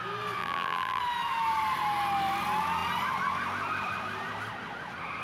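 Police siren sounding: a long wailing tone that slides down for a couple of seconds and then back up, switching about three seconds in to a fast warbling yelp.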